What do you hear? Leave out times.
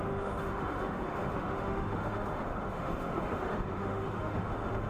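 Yamaha Fino scooter's single-cylinder four-stroke engine running steadily under way, with a constant rush of road and wind noise.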